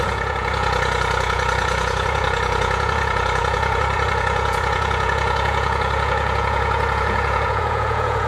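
IMT 542 tractor's three-cylinder diesel engine idling steadily.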